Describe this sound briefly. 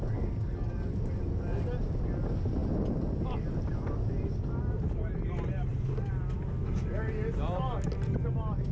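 Fishing boat's engines running steadily under way, with wind buffeting the microphone and water rushing past the hull; voices call out over the noise.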